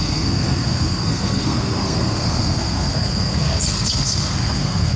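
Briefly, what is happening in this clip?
Steady high-pitched drone of insects, with a low rumble beneath. A few short, sharp high chirps cut through it.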